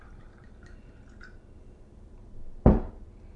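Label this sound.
glass bottle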